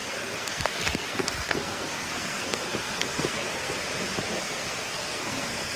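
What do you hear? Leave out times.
Steady rush and splashing of water falling into an indoor waterpark pool, with scattered drips and small splashes.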